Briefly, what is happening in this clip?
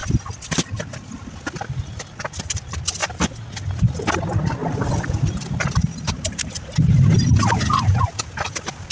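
Old wooden boards and sticks clattering and knocking as they are picked up, dragged and handled in yard debris, with rustling underfoot; the knocks are irregular and many.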